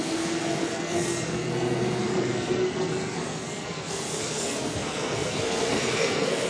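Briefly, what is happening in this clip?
Kintetsu electric commuter train running past at speed.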